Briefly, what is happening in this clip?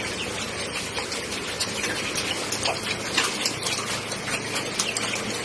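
Pigs moving about in a concrete pen: scattered small clicks and knocks over a steady hiss.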